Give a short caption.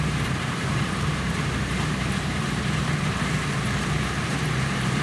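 Self-propelled GB 7150 green bean harvesters running steadily while picking. The engines give a low, even drone under a broad rush of working machinery.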